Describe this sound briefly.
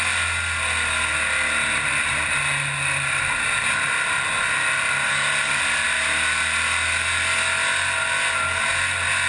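Stock car's engine heard from inside the cockpit, running loud and steady.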